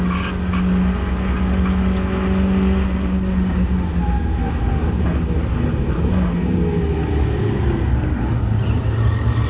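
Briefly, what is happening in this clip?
Mazda MX-5 race car's four-cylinder engine running hard under racing load, heard from inside the open cockpit. Its note dips and climbs again several times as the driver lifts and changes gear.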